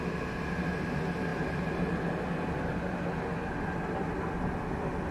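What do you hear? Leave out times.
Marble tile resizing machine running steadily: two water-cooled circular saw blades spinning over a conveyor, with a continuous motor hum holding several steady tones.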